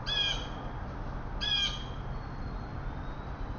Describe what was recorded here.
geese, mallards, blue jays and other birds compete with nearby road traffic noise